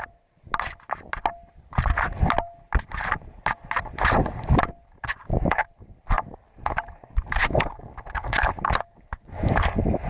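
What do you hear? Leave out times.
Camera handling noise.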